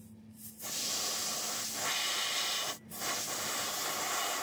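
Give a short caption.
Compressed air hissing at a truck tyre's valve stem, in several long bursts with brief pauses between them, as the low tyre is aired up and its pressure checked.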